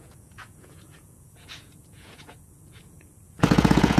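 A few faint clicks, then about three and a half seconds in a Saito FG-36 four-stroke gasoline model-aircraft engine on CH CDI ignition fires up at once and runs loudly with a rapid, even beat. It starts easily on the restart.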